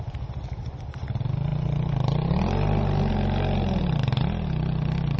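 KTM enduro motorcycle engine running low, then revved up about a second in and held at higher revs, with a short dip and recovery in the second half.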